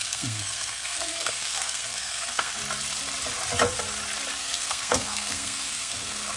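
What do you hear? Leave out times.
Chopped onions, tomatoes and herbs sizzling in oil in a pan while a spatula stirs them, with a few sharp knocks of the spatula against the pan.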